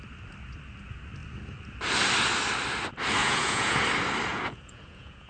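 Two long puffs of air blown through a metal fire blow pipe onto glowing campfire embers, each a loud breathy hiss, the first about a second long and the second about a second and a half, with a brief break between them.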